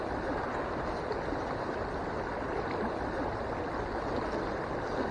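Shallow mountain stream running over rocks in a riffle, a steady rushing of water.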